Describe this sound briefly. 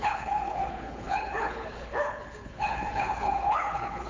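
A dog barking and yipping repeatedly in bouts.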